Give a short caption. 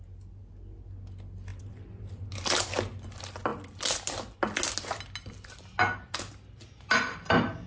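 Hand-handled slime-making materials crinkling and crunching.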